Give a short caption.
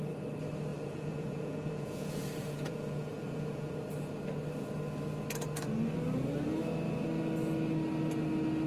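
Caterpillar 323 hydraulic excavator's diesel engine, heard from inside the cab. It runs at low revs.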